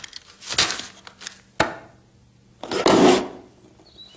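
Movement sounds of a seated man shifting: heavy robes rustling and a wooden chair knocking, in a few short bursts with the loudest about three seconds in.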